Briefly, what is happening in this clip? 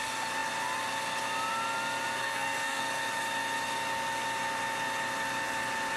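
Turbocharger of a homemade gas turbine jet engine spinning with a steady high-pitched whine made of several tones.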